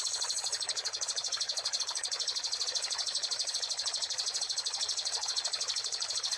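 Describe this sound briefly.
Sikatan londo songbird singing long, very fast trills of rapidly repeated high notes.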